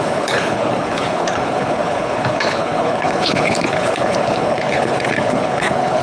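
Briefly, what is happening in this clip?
CNC Shark router running with a steady hum, with scattered sharp clicks and light knocks throughout.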